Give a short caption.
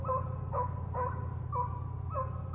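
A pack of beagles baying and howling on a rabbit's trail, several voices overlapping in drawn-out calls that slide down in pitch.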